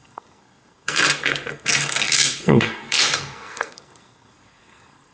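Polished tumbled stones clicking and clattering against one another as a hand rummages through a pile of them, a run of quick clicks lasting about three seconds.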